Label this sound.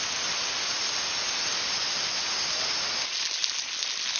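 frying pan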